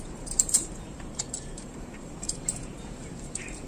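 Light, irregular metal clicks and ticks from a bike multi-tool's hex key working the hinge-clamp bolt on a folding bike's handlepost, with the tool's folded keys clinking together.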